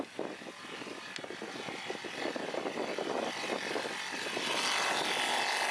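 Rotax 912iS Sport flat-four engine and propeller of a Zenith STOL light aircraft at takeoff power on its takeoff roll. The sound grows steadily louder as the plane comes toward the listener and lifts off near the end.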